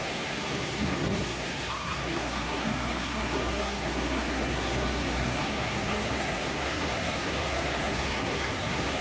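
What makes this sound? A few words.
sawmill machinery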